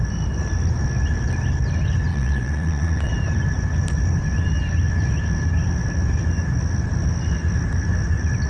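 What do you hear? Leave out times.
Outdoor ambience: insects droning steadily, with two high even tones, over a low steady rumble.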